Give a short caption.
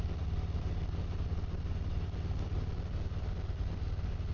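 Harley-Davidson Road Glide's V-twin engine running steadily at cruising speed, mixed with wind noise from riding, as heard from the handlebars.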